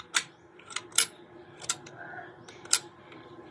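Light metallic clicks and taps from an aluminium PCP air rifle being handled, irregular and a second or so apart, a few with a brief metallic ring, over a faint steady hum.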